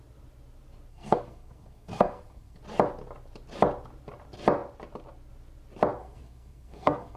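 Chef's knife making cross cuts through an onion and striking a plastic cutting board, seven evenly paced cuts about one a second, dicing the onion into small even pieces.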